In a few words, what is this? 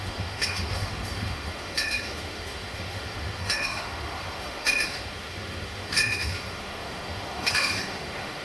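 clink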